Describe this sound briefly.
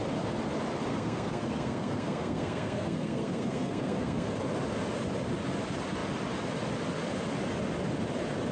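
Heavy sea surf breaking and washing up a sandy beach in a continuous rush of water, with wind buffeting the microphone.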